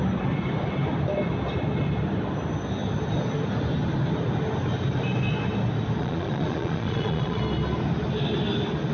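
Steady, loud rumbling background noise with a constant low hum.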